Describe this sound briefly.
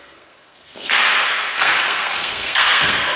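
Training spears clashing and striking armoured fighters: sharp clacks and knocks with the rattle of mail and armour, echoing in a large hall.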